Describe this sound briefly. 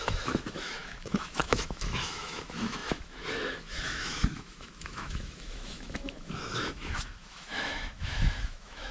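A rock climber's hard, rhythmic breathing close to a helmet-mounted microphone as he works up a granite crack. Occasional sharp clicks and scrapes of hands, shoes and gear on the rock.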